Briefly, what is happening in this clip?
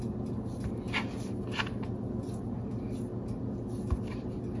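Soft, faint handling sounds of fingers pinching and pressing soft fresh cheese (chhena) dough and setting the pieces down on a plastic plate, with a few light taps over a steady low hum.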